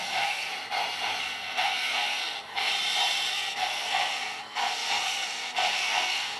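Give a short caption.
Steam sound from an HO-scale model steam locomotive.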